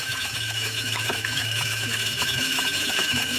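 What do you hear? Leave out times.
Spin-cast deer feeder running: its motor whines steadily while the spinner flings feed that clicks and rattles against the brush and ground. The sound grows gradually louder.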